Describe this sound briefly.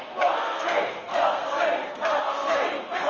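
Audience cheering and shouting, many voices at once, with repeated shouts that fall in pitch.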